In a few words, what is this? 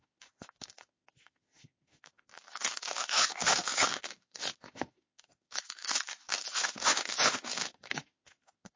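card wrapper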